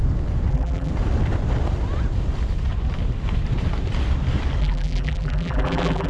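Wind buffeting the microphone while skiing, a steady low rumble with a rough hiss above it.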